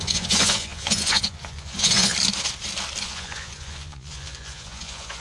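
Steel leg-hold traps and chain clinking and rattling in a plastic bucket as gloved hands rummage through it, busiest in the first half and thinning out near the end, over a steady low rumble.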